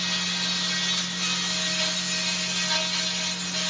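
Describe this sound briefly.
Farm sawmill's circular saw running with a steady hum.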